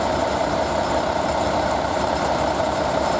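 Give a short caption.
Diesel locomotive engine running steadily, an unbroken drone that holds the same level throughout.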